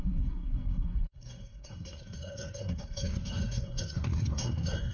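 Low wind rumble on the microphone that cuts off abruptly about a second in, then the bells on laden pack mules ringing steadily as the mules walk past, with sharp hoof clops on the stony path.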